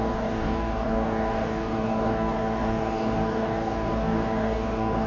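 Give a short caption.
Steady electrical hum made of several even tones, unchanging throughout, with a few faint ticks.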